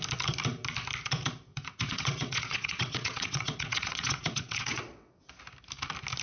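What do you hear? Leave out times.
Fast, continuous typing on an E-DRA EK361W 61-key mechanical keyboard. The first part is on Outemu Red linear switches.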